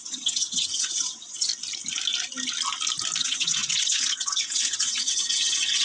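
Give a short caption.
Chicken curry boiling in a pot while milk is poured into it in a thin stream: a dense, continuous patter of bubbling and splashing.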